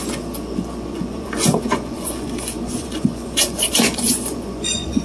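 A knife slicing pats off a block of butter: a few light, sharp clicks and taps of the blade, the loudest about three and a half seconds in, with faint handling noise between.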